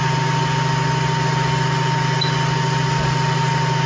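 Stock cooling fans of an Anycubic Mega S 3D printer running with a steady hum and a thin, constant high whine over it, as the printer starts up a print.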